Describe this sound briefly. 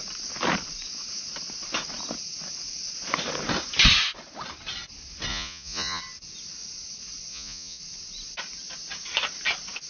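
A steady high chorus of insects, higurashi cicadas among them, with handling noise over it.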